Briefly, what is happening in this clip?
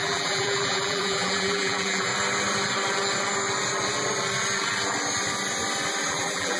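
Align T-Rex 500 flybarless electric RC helicopter flying overhead.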